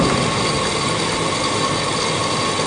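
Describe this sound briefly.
Miele W1 front-loading washing machine during its first rinse. A steady rush of water entering and spraying into the drum.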